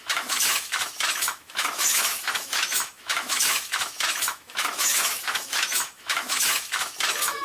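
Rhythmic clacking and rattling of a handloom at work, a surge of clatter roughly every one and a half seconds.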